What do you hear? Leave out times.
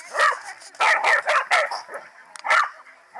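Corgi barks.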